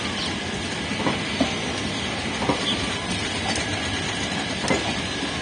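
Passenger coaches of an express train rolling slowly past: a steady rumble broken by irregular clicks, knocks and short squeaks from the wheels and running gear.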